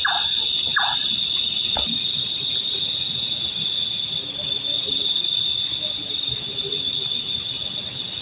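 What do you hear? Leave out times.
Night insect chorus of crickets, a steady high-pitched trilling, with a few short falling chirps from some small animal scattered through it, two of them in quick pairs.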